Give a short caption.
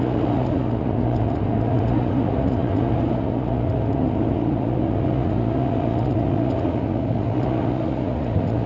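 An off-road vehicle's engine running as it drives along a snowy dirt track.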